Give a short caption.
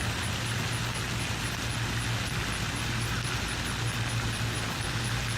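Steady outdoor background noise: a low, even hum under a hiss, with a faint, rapid, high-pitched ticking throughout. No bird calls stand out.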